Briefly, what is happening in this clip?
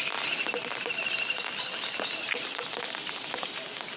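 Spring rain over a forest pond: irregular, sharp drips and patters of raindrops, some loud and close, over a soft steady hiss of rain.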